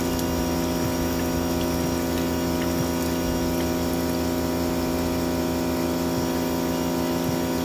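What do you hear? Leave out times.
Sun Joe SPX3000 electric pressure washer running steadily with a constant hum, driving a sewer jetter hose that is clearing a clogged kitchen drain line. Dirty water gushes out of the drain pipe into a plastic tub.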